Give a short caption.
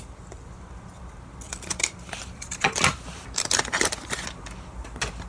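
Pokémon trading cards being handled during a pack opening: scattered sharp clicks and short rustles of cards and packaging.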